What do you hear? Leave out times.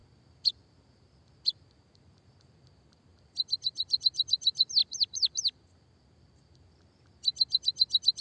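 White-headed munia singing: a few single chirps.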